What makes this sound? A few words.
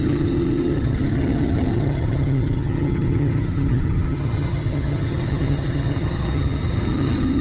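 motorcycle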